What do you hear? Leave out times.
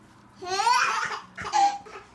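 A baby laughing and babbling in repeated high-pitched bursts.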